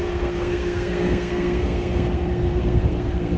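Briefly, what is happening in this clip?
Boat motor running steadily under way, a constant hum.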